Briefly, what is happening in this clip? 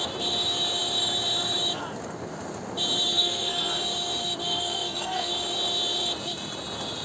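Motorcycle engines running steadily at riding speed, with wind rush and voices over them.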